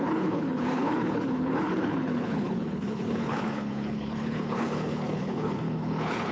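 Car engine and exhaust blipping the throttle several times in quick succession, then running at a steady low speed.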